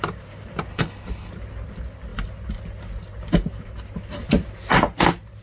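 Scattered light clicks and taps of wires and a screwdriver being worked on a plastic fuse-box terminal block while a terminal screw is tightened, with two louder knocks close together near the end.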